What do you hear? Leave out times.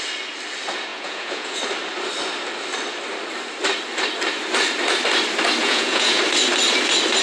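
EF65 electric locomotive running light over station pointwork: steel wheels squealing with a thin high whine on the curves.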